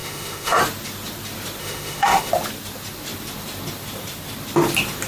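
A handful of short, faint clinks and knocks as a metal ladle and a stainless steel pot touch glass dessert cups while a fig and milk mixture is poured into them; otherwise near silence.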